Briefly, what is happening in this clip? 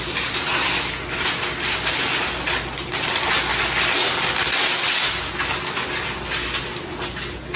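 Parchment paper being pulled from its box and spread flat on a countertop: crinkling and rustling in two long stretches.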